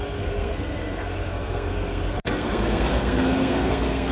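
Kalka–Shimla narrow-gauge toy train running, a steady loud rumble of wheels and engine heard from a carriage window as the train enters a tunnel. The sound breaks off for an instant near the start and again about two and a half seconds in.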